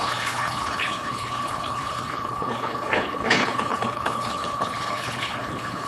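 A mop being wrung out in a plastic mop-bucket wringer: water running out of the mop into the bucket, with a few clicks and knocks from the wringer about halfway through.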